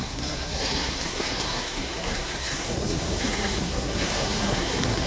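Steady wind buffeting the microphone, with waves washing in underneath.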